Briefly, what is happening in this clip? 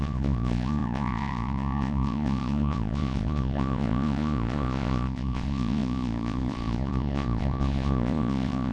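Police car siren in a fast yelp, over car engines running hard, their note climbing slowly and dropping back several times.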